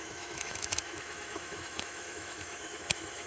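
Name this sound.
stand mixer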